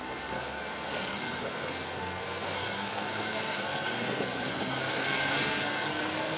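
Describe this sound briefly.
ČD class 460 electric multiple unit accelerating, heard from inside the train: its traction motors whine with a pitch that climbs steadily, over the rumble of wheels on rails, growing slowly louder.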